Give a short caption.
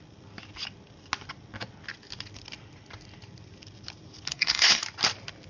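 A foil trading-card pack wrapper being torn open and crinkled.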